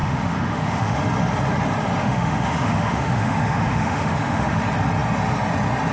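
Potato chips deep-frying in a large wok of hot oil, sizzling over a loud, steady low rumble that does not change.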